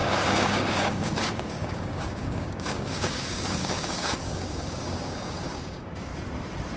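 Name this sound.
firework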